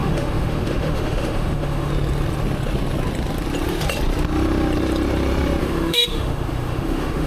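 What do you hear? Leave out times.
Aveta Ranger Max cub-cross motorcycle engine running under way on a dirt trail, its note rising and falling as the throttle changes. A single sharp click is heard late on.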